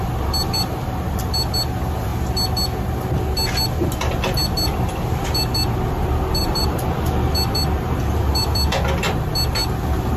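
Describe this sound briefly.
Steady electrical hum of equipment in a veterinary treatment room, with a faint high beep repeating at an even pace and a few small clicks and rustles from handling.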